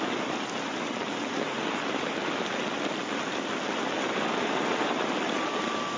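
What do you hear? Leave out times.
Heavy rain pouring onto a wet city street, a steady even hiss.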